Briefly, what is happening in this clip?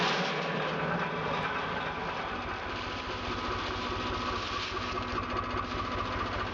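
Small tractor's engine running steadily with an even, rapid knocking pulse and a held whine.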